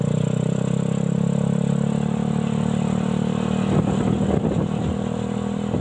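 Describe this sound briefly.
Suzuki Satria FU 150cc single-cylinder four-stroke motorcycle engine running in a homemade buggy. It runs at a steady note.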